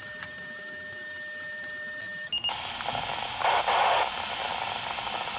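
Fire pager receiving a dispatch alert: a steady alert tone for about two and a half seconds, a brief higher beep, then radio static hiss. The static comes from the pager being on the wrong channel.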